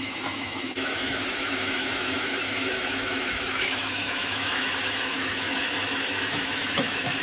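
Kitchen tap running steadily into a sink over a whole raw beef tongue being rinsed to wash out the blood, with a couple of light knocks near the end.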